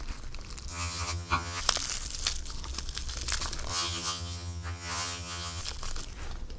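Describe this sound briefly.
Clear plastic wrap being pulled off a new carving knife by hand and crumpled, crinkling and tearing in a steady run of irregular crisp crackles.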